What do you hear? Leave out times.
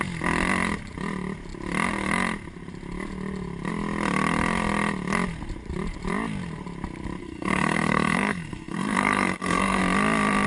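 Dirt bike engine heard at close range, revving up and dropping off again and again as the throttle is opened and closed on a twisting trail.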